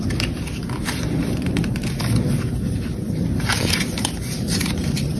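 Pokémon trading cards handled in the hands: faint rustling and small scattered clicks as the fanned cards are slid together into a stack.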